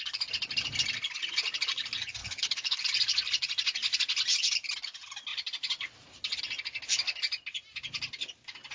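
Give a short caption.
Budgerigars chirping.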